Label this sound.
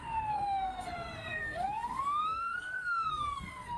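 siren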